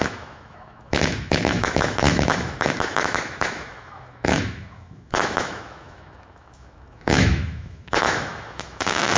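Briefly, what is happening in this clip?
Winda 'Fun Fuel' 50-shot firework cake firing: a rapid run of launches and bursting bangs, often several in quick succession, with brief pauses between groups.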